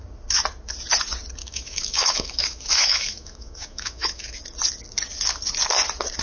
Tearing metallic paper when opening package - Rasgando papel metalizado ao abrir o pacote
Tearing metallic paper when opening a package. The audio was extracted from a product unboxing
open, Tearing, unpacking, opening, paper